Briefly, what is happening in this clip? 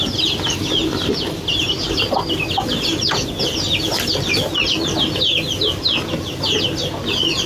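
Birds chirping rapidly and continuously, short high falling chirps, over a steady low hum, with scattered rustling and chewing from cattle feeding on hay.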